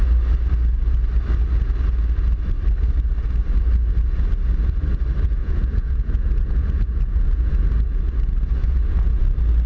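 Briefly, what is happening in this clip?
Four-wheel-drive vehicle driving along an unsealed gravel road: a loud, steady low rumble of tyres on gravel, with the engine's hum holding an even pitch underneath.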